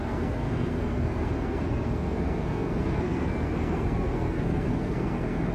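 Tadano ATF 160G-5 all-terrain crane's diesel engine running steadily with a low, even drone.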